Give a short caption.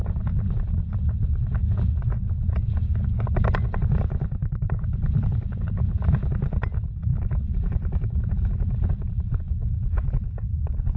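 Vehicle driving fast on a dirt road, heard from inside the cabin: a steady, loud low rumble of engine and tyres on the rough track, with frequent short rattles and knocks.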